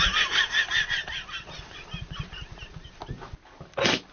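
High-pitched, wheezing laughter in fast pulses, fading out over about two seconds, with another short burst of it near the end.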